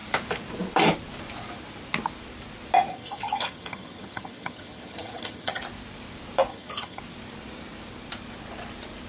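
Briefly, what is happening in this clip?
Thick smoothie being ladled into glass tumblers: scattered taps and clinks of a ladle against glass and watermelon rind, with pouring and dripping liquid.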